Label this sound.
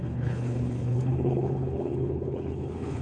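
car engine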